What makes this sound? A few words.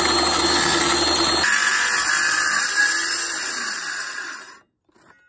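circular saw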